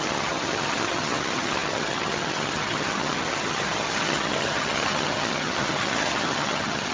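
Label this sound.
river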